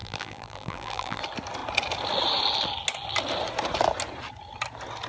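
A toy John Deere tractor with big rubber tyres pushed by hand across dry, gritty dirt: the wheels crunch and scrape over the ground, with scattered small clicks.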